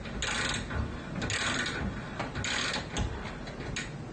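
Hand ratchet clicking in short rasping spells about a second apart, with a few single clicks near the end, as it turns a thread-cleaning tool over a chromed bolt to clear excess chrome from the threads.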